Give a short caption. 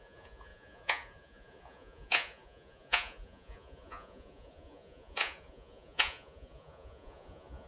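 Sharp single clicks at irregular intervals.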